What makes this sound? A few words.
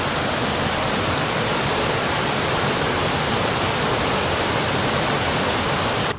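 waterfall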